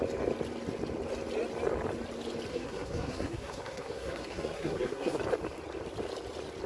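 Wind buffeting the microphone in uneven gusts, over water washing against a rocky shoreline.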